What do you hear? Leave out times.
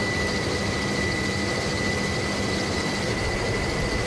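Helicopter turbine engines and rotors running in flight, heard from on board: a dense steady rumble under a constant high whine.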